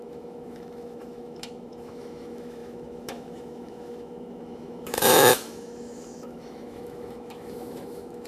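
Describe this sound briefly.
Two short MIG tack welds on 20-gauge sheet steel, gas-shielded, from an Eastwood MIG 135 welder.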